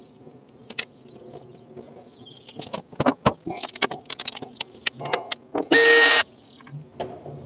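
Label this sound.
drill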